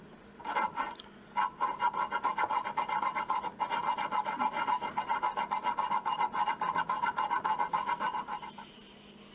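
Hand file rasping back and forth across the edge of a steel knife blank held in a vise, in quick, even strokes. It breaks off briefly twice near the start and stops about eight and a half seconds in.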